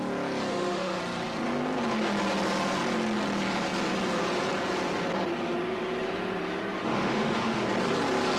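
A pack of American V8 race cars, mostly Chevrolet Camaros, running hard on track. Several engines are heard at once, their pitch falling and rising as the cars shift and pass.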